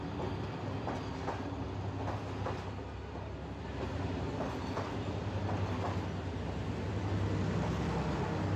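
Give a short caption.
A diesel-hauled passenger train passing close by, its wheels clattering over the rail joints beneath a steady engine rumble.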